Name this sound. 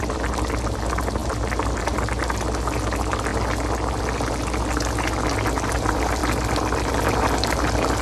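boiling stew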